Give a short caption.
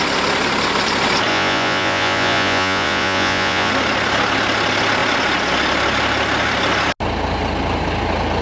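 Heavy military truck engine running steadily under its crane as it lifts wreckage.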